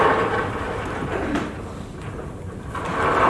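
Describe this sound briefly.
A felt whiteboard eraser rubbing across the board in two long wiping stretches.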